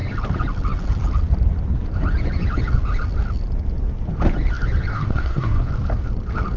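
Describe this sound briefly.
Wind buffeting the microphone on a boat, a steady low rumble.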